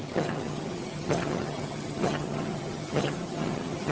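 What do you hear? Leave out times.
Power press stamping concealed-hinge parts from coil-fed steel strip.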